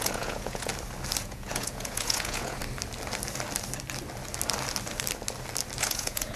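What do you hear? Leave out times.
Paper headrest cover crinkling and rustling under a head as hands hold and work the neck.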